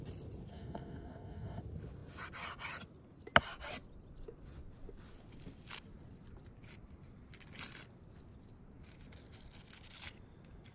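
A knife peeling dry onion skin: a run of short papery scraping and crackling strokes, with one sharp click about three and a half seconds in.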